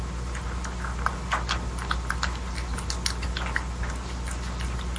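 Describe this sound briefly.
Domestic cat eating from a ceramic bowl: faint, irregular little clicks of chewing, over a steady low hum.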